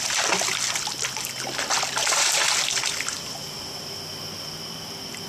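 Lake water splashing and trickling against shoreline rocks, with irregular sloshes for about three seconds, the loudest near the middle. After that it dies away to a faint steady high-pitched drone.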